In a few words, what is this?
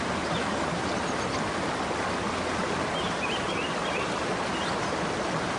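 background noise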